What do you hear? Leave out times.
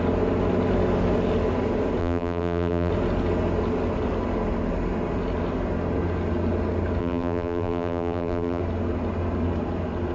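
Diamond DA40 single-engine propeller plane at full takeoff power on its takeoff roll, heard from inside the cockpit.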